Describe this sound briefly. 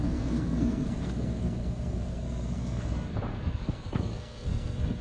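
Strong wind buffeting the microphone over the rush of breaking waves against a sailboat in a rough sea: a loud, dense low rumble.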